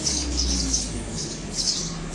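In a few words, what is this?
bird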